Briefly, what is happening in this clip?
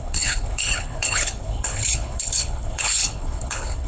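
A steel spoon repeatedly scrapes and clinks against a ceramic plate as cooked beef and potato chunks are pushed off it into a rice cooker pot.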